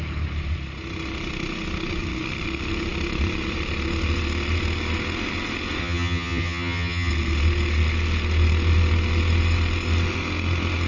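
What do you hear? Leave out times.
Racing go-kart engine heard from onboard at speed.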